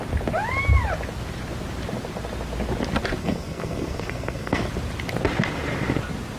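A cat gives one short, high mew that rises and then falls, about half a second in. Then comes a scatter of sharp, wet clicks as the tabby mother cat licks her newborn kitten clean.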